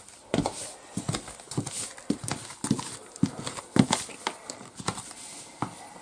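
Soft, irregular knocks and taps, about two a second, from the person filming moving about and handling the camera.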